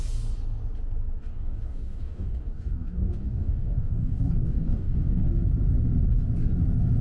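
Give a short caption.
Electric tram heard from inside the passenger cabin.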